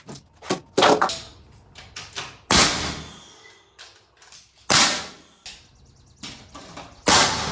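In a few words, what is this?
nail gun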